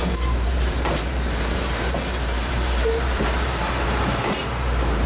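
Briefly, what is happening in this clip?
Passenger coaches of a steam excursion train rolling past close by. There is a steady heavy rumble, with the wheels clacking over the rail joints and a few brief, faint flange squeals.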